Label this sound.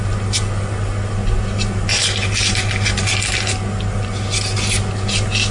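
baking paper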